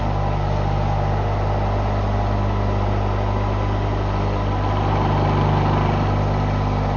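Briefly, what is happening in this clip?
Electric buffing motor running steadily with a low hum, its buffing wheel hissing against an aluminium motorcycle footstep bracket being polished after the anodizing was stripped.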